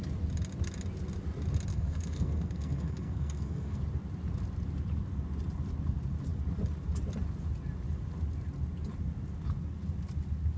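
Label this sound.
car interior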